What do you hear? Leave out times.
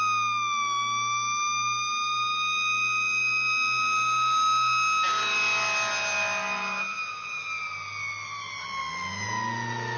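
Fire truck siren winding up from a low pitch to a high held wail.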